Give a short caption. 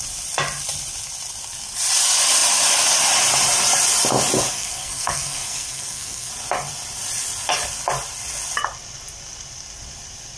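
Food frying in oil in a nonstick frying pan, a steady sizzle with a wooden spoon stirring and knocking against the pan in quick clicks.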